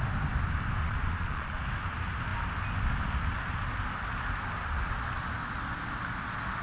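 Outdoor background noise: wind rumbling and buffeting on the microphone over a steady, even hiss.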